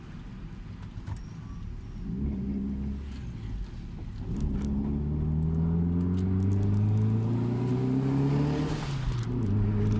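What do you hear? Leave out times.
Toyota Celica ST205's turbocharged 2.0-litre four-cylinder engine, heard from inside the cabin on its newly repaired exhaust.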